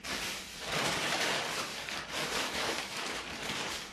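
Plastic grocery bags and foil snack bags rustling and crinkling as groceries are handled. It starts suddenly and runs on as a dense crackle.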